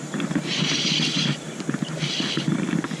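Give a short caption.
Spinning reel being cranked to retrieve line.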